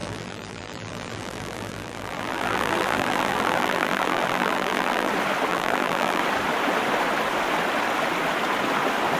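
Heavy rain with wind at first. From about two and a half seconds in comes the loud, steady rushing of a muddy river in spate, a flood torrent. It cuts off abruptly near the end and gives way to a low rumble.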